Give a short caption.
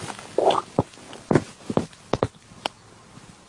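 About ten short, sharp clicks and taps at irregular spacing.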